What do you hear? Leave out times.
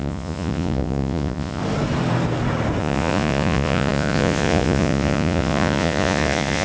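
Small ATV engines running as quads ride past in the sand, their pitch rising and falling with the throttle.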